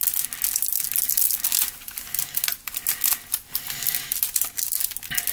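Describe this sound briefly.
Plastic wrapping on a CD box set crinkling and tearing as it is picked at and peeled off by hand, in many irregular crackles.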